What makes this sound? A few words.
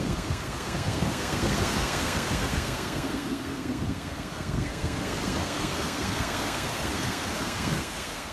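surf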